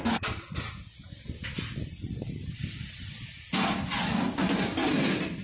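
Steel cookware clattering: pot lids and vessels knocked and handled, with a louder clatter starting a little before four seconds in as a lid is lifted off a big steel pot, over a steady hiss.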